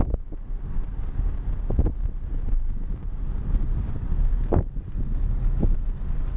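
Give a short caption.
Car driving slowly, a steady low engine and road rumble heard from inside the car, with wind buffeting the microphone. A few short knocks come through at irregular intervals.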